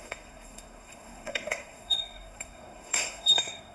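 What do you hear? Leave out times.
Light clicks and taps of gloved hands handling an old ship's compass in its metal gimbal bracket, as the bowl is tipped and turned on its pivots.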